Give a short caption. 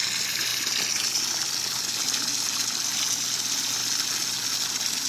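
Steady gushing of water pouring into the water's surface, churning up foam over a manatee's back.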